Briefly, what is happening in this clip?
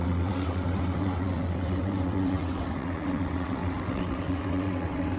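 Liebherr PR 746 crawler dozer's diesel engine running steadily under load, a constant low hum, while the blade pushes earth and rock.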